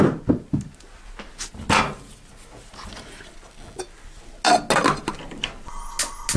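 Whole potatoes knocking into a stainless steel saucepan with a silicone steamer basket, a few separate knocks, then a glass lid clattering onto the pot about four and a half seconds in. A faint steady tone starts near the end.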